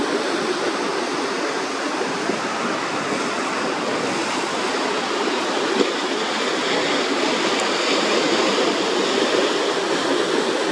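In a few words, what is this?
rushing noise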